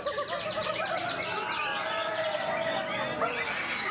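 Several white-rumped shamas (murai batu) singing at once, a dense overlapping chorus of fast repeated notes and high whistled phrases.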